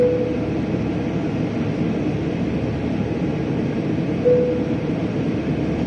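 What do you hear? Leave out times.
Steady roar inside the cabin of a Boeing 777-300ER climbing out, with the GE90-115B engines and airflow heard from a window seat over the wing.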